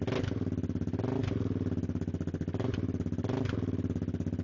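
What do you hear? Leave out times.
KTM 640 LC4 single-cylinder four-stroke engine idling with a few short throttle blips, its silencer removed so it runs on the bare header pipe.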